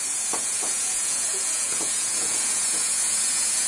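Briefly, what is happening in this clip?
Aerosol spray can let off in one long unbroken burst: a steady high hiss, with a few faint ticks.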